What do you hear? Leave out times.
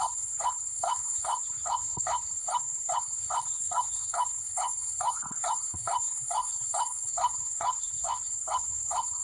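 White-breasted waterhen call used as a lure.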